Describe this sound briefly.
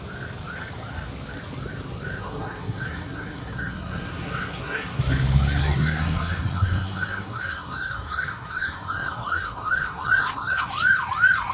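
Sirens of an approaching fire and rescue convoy.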